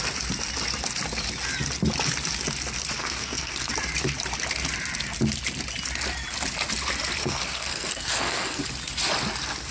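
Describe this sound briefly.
Water splashing and sloshing as a round hand scoop net is worked through the water of a bamboo-screen fish enclosure and its catch tipped out, with many small irregular slaps and clicks.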